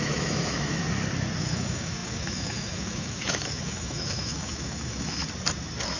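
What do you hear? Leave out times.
Insects calling steadily.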